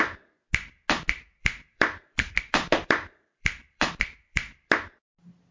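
A run of about sixteen sharp clap-like strikes in an uneven rhythm over five seconds, each dying away quickly.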